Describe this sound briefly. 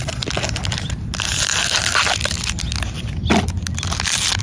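Small cardboard blind box being opened, with light clicks and taps of its card flaps.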